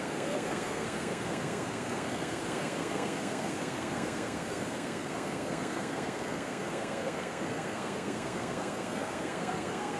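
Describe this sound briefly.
Steady wash of small waves breaking on a sandy shore, with faint distant voices underneath.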